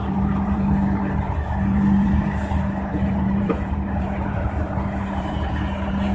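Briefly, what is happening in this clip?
Ship's engine machinery droning steadily: a constant low hum over a deeper rumble.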